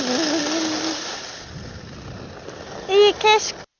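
Skis hiss over packed snow for the first second and a half, under a voice holding a short, wavering sung note. Near the end come two short, loud whoops.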